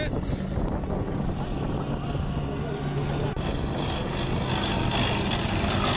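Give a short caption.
CVR(T) light tracked armoured vehicles driving past on grass: a loud, steady engine hum with the rumble of the running gear.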